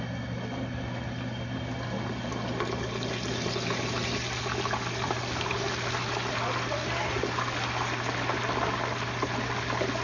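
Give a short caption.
A whole turkey deep-frying in a pot of hot oil.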